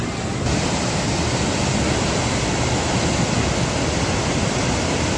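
Floodwater rushing through open dam spillway gates: a steady, heavy rush of water noise, with some wind buffeting the microphone. The sound shifts abruptly about half a second in and again near the end.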